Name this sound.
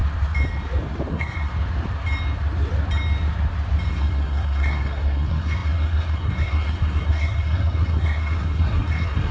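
diesel locomotive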